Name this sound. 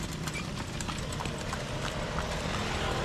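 horse hooves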